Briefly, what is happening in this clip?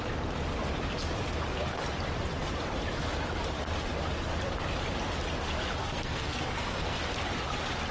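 Shallow water running and trickling along a concrete drainage channel, over a low steady hum.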